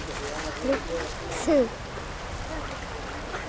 Walking Holme Feeding The Ducks
Kids feeding bread to the ducks and ducklings.